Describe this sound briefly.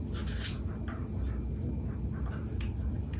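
Razor blade shaving burrs off a motorcycle's plastic panel: many short, irregular scratching strokes, over a low steady hum.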